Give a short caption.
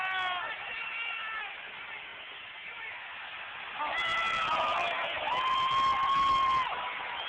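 Hockey arena crowd noise: many voices talking and shouting at once.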